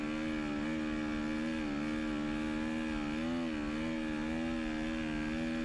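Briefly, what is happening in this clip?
Dirt bike engine running continuously.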